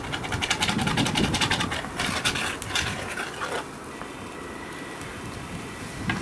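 A metal fork-spoon scraping and clicking against a steel mess-kit pan as scrambled eggs and bacon are stirred, a quick run of scrapes and clicks that stops about three and a half seconds in.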